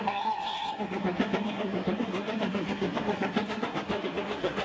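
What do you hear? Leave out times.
Steam locomotive working a train.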